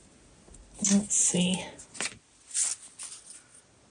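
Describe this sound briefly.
Thin plastic stencils being handled and laid down on a gelli plate, giving scattered faint rustles and light taps.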